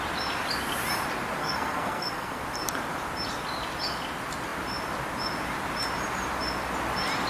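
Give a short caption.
Steady outdoor background noise.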